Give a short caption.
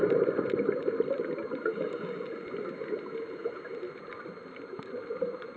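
A scuba diver's exhaled bubbles from the regulator, heard underwater.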